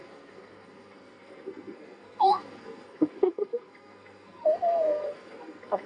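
A young child's playful, high-pitched vocal noises: a short squeak about halfway through, a few small giggling sounds, then a drawn-out, slowly falling "hooo" near the end.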